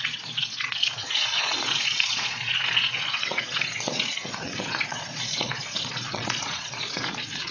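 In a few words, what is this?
water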